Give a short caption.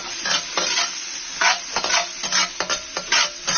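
Chopped garlic and spring onion sizzling in oil in a stainless steel wok.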